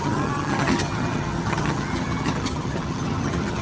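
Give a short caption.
Miniature park train running along its track with a steady low rumble.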